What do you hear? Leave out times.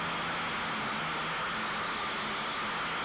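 Small toy quadcopter's motors and propellers heard from its own onboard camera: a loud, steady buzzing whir over a dense hiss. The pitch wavers up and down as the motors speed up and slow down in flight.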